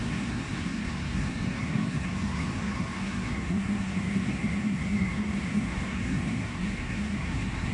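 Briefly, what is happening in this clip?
Rice mill machinery running: electric motors and milling machines making a steady mechanical din, with a constant low hum and fainter high whines over it.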